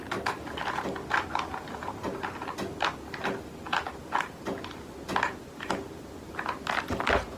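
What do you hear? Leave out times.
School supplies and plastic packaging being handled and packed by hand: irregular crinkling, rustling and small clicks and knocks.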